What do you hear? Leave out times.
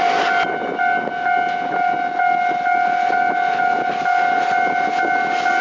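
Japanese level-crossing warning bell ringing steadily while a Kotoden electric train passes.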